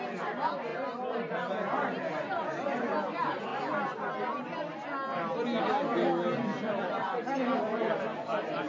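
Many people talking at once: a steady din of overlapping conversation in a crowded room.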